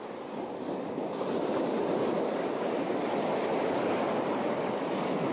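Waves washing in along the shore: a steady rush of water that swells a little about one and a half seconds in.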